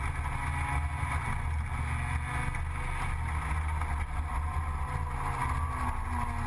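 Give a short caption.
Gilera Runner 180 scooter's single-cylinder engine running at cruising speed, with wind and road noise from the ride. The sound stays mostly steady throughout.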